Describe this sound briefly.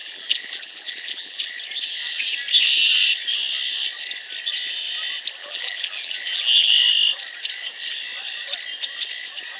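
Marsh chorus of calling animals.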